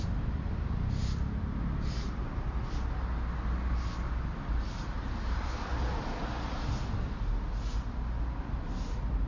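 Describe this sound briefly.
Steady city road traffic.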